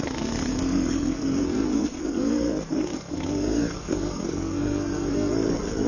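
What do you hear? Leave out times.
Trials motorcycle engine running under the rider's throttle, pulling in bursts that cut back for a moment many times over.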